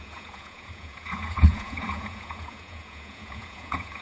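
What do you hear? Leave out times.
Kayak running brown whitewater rapids: rushing water and splashing, with irregular low thumps of water striking the boat and camera.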